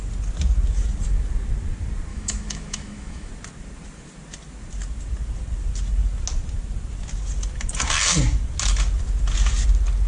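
Hands handling a metal-framed LCD panel and small parts on a workbench: scattered light clicks and taps over a low rumble, with a louder rustling scrape about eight and a half seconds in.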